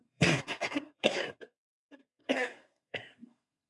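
An elderly man's coughing fit: a quick run of coughs about half a second in, then several more coughs over the next few seconds, the last one weaker.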